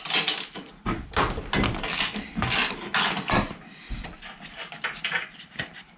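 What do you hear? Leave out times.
A 3/8-inch ratchet with a 19 mm socket clicking and knocking as nuts are backed off threaded studs on the tractor frame.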